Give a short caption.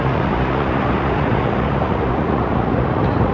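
Fast, muddy river rushing over rocks in a steady loud rush of water.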